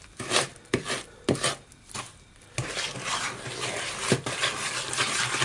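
Wooden spoon beating egg into creamed butter and sugar in a mixing bowl: wet slapping strokes knocking against the bowl about twice a second, then quickening into continuous scraping and stirring from about two and a half seconds in.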